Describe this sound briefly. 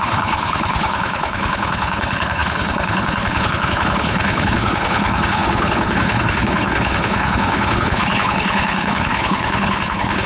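Single-cylinder diesel engine of a two-wheel hand tractor running steadily as it pulls a tiller through paddy mud.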